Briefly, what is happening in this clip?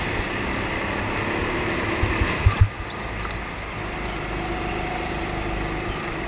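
Go-kart engine running hard as the kart laps the track, heard on board: a steady drone over a heavy low rumble, with scattered short knocks.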